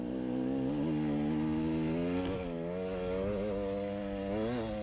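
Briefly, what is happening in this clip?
Enduro dirt bike engine under hard riding, its pitch climbing and falling again and again as the throttle is opened and shut.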